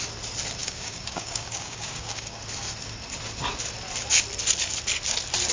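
A dog's paws crunching and scuffling on gravel strewn with dry leaves as it moves about, in quick irregular crunches that get busier and louder a little after three and a half seconds in.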